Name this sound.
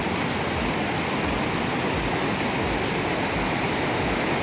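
stream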